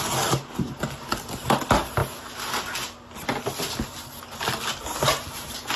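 Cardboard shipping box being cut open and handled: scraping and rustling of cardboard and packing tape, with a few sharp knocks, the loudest two close together about two seconds in.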